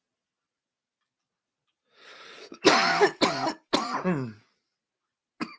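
A man coughing three times in quick succession about two and a half seconds in, after a short intake of breath: a lingering cough he is tired of.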